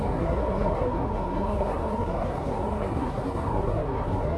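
Steady rumbling drone of a boat's engine under way, mixed with water rushing past the hull, with a faint steady whine over the rumble.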